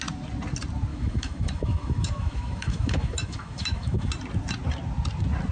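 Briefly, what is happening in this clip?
Metal spoon clicking and scraping against a ceramic bowl while stirring a thick paste, with many irregular sharp clicks over a low, steady rumble.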